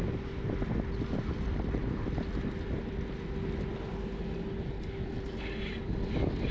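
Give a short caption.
Steady low engine drone with a constant hum, with wind on the microphone.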